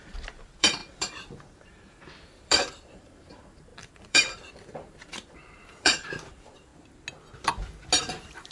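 Metal spoon clinking against a porcelain soup plate while stirring: a handful of sharp, separate clinks spread out with quiet between them.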